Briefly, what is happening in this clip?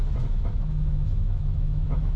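Interior of a 2010 IC FE300 school bus heard from the rear seats while driving: a steady low rumble from its MaxxForce DT inline-six turbodiesel and the road, with scattered knocks and rattles from the bus body over bumps.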